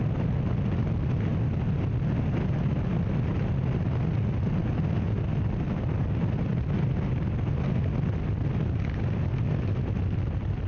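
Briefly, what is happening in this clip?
Wind rushing over the microphone of a handlebar-mounted action camera on a moving motorbike, with engine and road noise underneath.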